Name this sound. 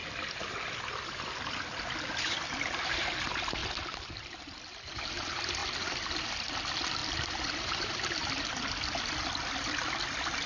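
brook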